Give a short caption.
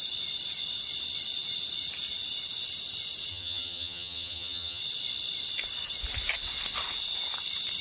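Chorus of night insects.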